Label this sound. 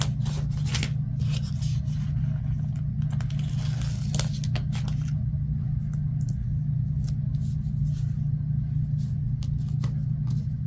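sticker sheets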